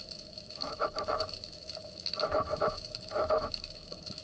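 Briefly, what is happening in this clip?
Underwater sound picked up by a diving camera: a steady high whine and ongoing crackling clicks.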